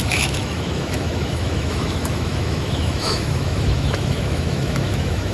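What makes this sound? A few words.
coffee grinder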